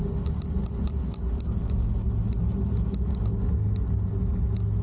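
Electric motorcycle riding slowly, with wind buffeting the bike-mounted microphone in a steady low rumble, a faint steady whine, and quick sharp ticks several times a second.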